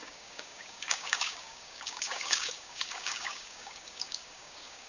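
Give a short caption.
Shallow water splashing and dripping in short, irregular bursts as hands and a plastic bucket are worked through it.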